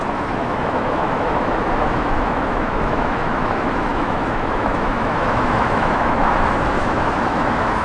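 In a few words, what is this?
traffic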